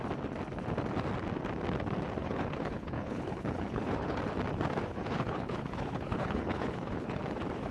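Wind buffeting the microphone: a loud, steady rushing noise with no clear pitched engine note in it.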